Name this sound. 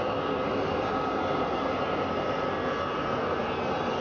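jet engine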